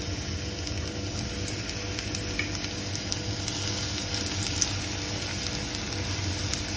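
Bread squares shallow-frying in a little melted ghee in a small nonstick pan: a quiet, steady sizzle with a few small crackles.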